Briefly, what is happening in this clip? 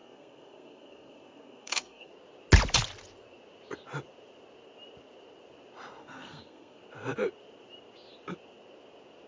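A steady night chorus of insects.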